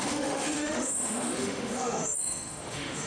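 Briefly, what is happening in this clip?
Voices talking over a steady background noise, with a few sharp knocks.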